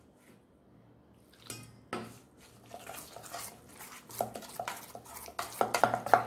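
Batter being mixed by hand in a stainless steel bowl: rapid clicks and scrapes of the steel bowl, starting with a few ticks about one and a half seconds in and growing busier and louder toward the end.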